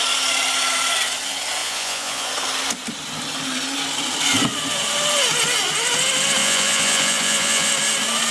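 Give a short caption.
Toy robot's small electric motor and plastic gearbox whirring steadily as it runs, its pitch dropping and climbing back up several times as the motor slows and speeds up again.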